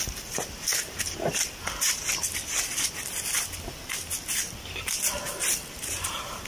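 Flip-flop footsteps shuffling and crunching on dry leaf litter and dirt, in quick irregular steps of several a second.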